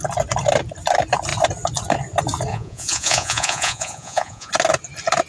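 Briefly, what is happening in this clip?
A dog eating from a stainless steel bowl: irregular clicks and crunches as its mouth and teeth knock against the metal, coming in spells with short pauses between.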